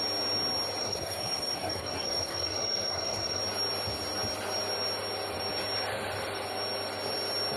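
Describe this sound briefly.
A steady mechanical drone with a thin high whine runs throughout.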